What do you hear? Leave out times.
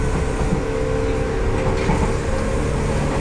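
JR 201 series commuter train running, heard from inside the car: its thyristor chopper control gives a steady whine over the rumble of the wheels on the track, with a few light clicks.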